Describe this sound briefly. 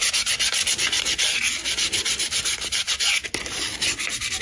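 Hand-sanding a carved mahogany knife handle with folded sandpaper, rubbed back and forth in quick, steady strokes.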